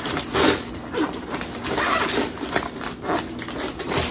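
Zipper of a soft-sided fabric pet carrier pulled open in short, uneven pulls, with rustling of the fabric and mesh as the top flap is handled.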